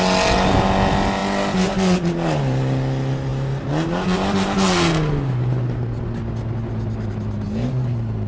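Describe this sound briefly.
Classic Mini's four-cylinder A-series engine heard from inside the cabin, running steadily under load on a winding road.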